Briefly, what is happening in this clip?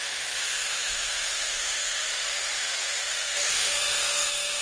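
Angle grinder cutting through the steel bars of an IBC tote cage. The motor whine sags in pitch each time the disc bites into a bar and climbs back as it frees, over several cuts in a row, with a few brief louder grinding moments.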